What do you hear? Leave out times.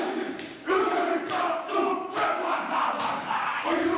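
A group of men performing a haka, shouting the chant in unison in short, forceful bursts, punctuated by sharp hits.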